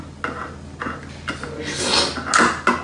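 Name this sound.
can opener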